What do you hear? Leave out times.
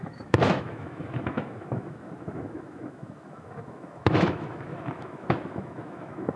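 Aerial fireworks bursting at a distance.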